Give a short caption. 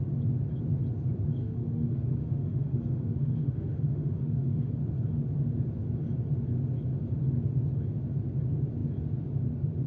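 Steady low rumble of a car's engine and tyres on the road, heard from inside the cabin while driving, with a faint steady hum.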